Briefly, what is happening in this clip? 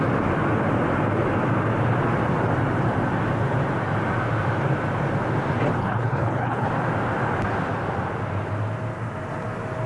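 Jet engines of a landing Boeing 777: a steady rushing rumble that slowly fades as the airliner touches down and rolls out.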